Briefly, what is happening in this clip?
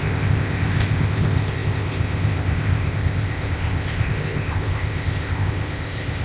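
Steady low rumble of distant road traffic, with a faint, fast, high-pitched ticking repeating evenly over it.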